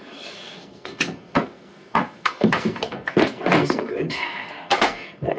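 Small tools and craft supplies clicking and clattering as they are handled and dropped into a toolbox: a run of sharp knocks with some rustling between them.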